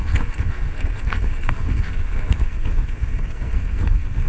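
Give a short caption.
Wind buffeting the microphone of a camera on a moving bicycle, together with tyre and road noise and frequent rattling clicks from the bike over the road surface.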